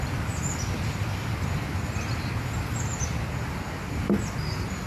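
A plastic chess piece set down with a single sharp click, about four seconds in, on a roll-up board over a slatted picnic table. Under it is a steady low outdoor background with a few faint high chirps.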